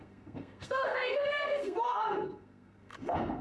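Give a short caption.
Footsteps of heeled shoes crossing a stage floor.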